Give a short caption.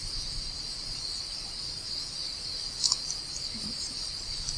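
Continuous high-pitched chorus of crickets, steady throughout. A few sharp clicks are scattered through it.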